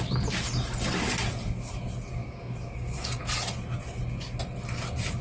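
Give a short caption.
Scissors snipping through a sheet of paper, with the paper rustling as it is handled.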